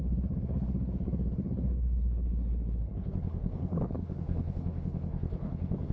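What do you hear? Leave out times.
Sport motorcycle engine running at low revs.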